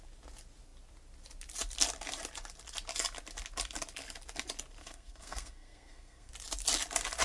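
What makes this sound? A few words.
foil wrapper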